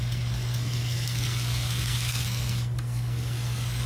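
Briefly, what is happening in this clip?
Small electric motors and gearing of a Lego Power Functions truck whirring as it drives past across a hard tile floor, over a steady low hum.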